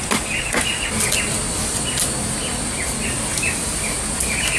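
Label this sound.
knocking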